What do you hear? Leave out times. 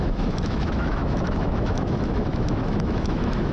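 Steady, loud wind noise buffeting the microphone of a camera carried on a moving mountain bike.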